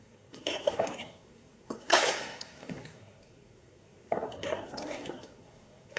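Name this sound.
spoon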